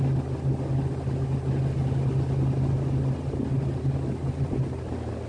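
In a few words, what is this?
boat motor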